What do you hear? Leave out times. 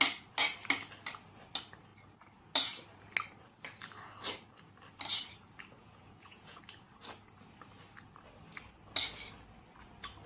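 Close-miked wet chewing and mouth-smacking of someone eating ghugni, a soft pea curry, with a spoon clicking and scraping against the plate.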